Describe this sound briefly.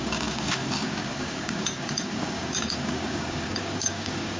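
A spoon and small bowls clinking and tapping against a stainless steel mixer-grinder jar as grated coconut and whole spices are tipped in, with short scraping stretches.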